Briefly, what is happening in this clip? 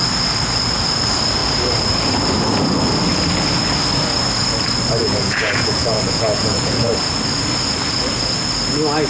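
A steady, high-pitched insect chorus drones throughout, over a soft, even hiss from the burning smoke bomb as it spews smoke.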